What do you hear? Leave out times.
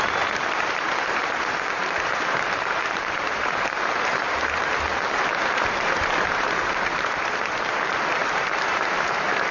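Audience applauding steadily, a sustained even clapping that does not fade.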